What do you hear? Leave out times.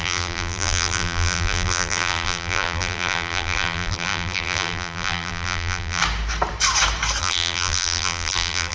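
Ice being bitten and chewed: many quick, crisp crunching cracks, coming in denser runs with sparser stretches between, over a low steady hum.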